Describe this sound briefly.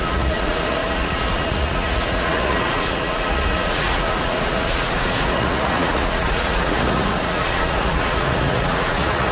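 Airbus A350-900's Rolls-Royce Trent XWB turbofans at takeoff thrust during the takeoff roll.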